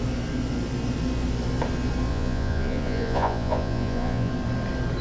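Steady low mechanical hum of a convenience store's air handling and refrigerated coolers, with a couple of faint short sounds about one and a half and three seconds in.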